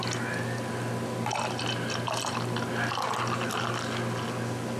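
A freshly poured glass of beer held close to the microphone, giving a few short crackling noises about a second and a half, two seconds and three seconds in, over a faint steady hum.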